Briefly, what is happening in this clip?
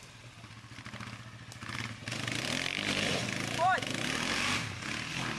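Sport ATV (quad) engine running and revving as it accelerates around a dirt track.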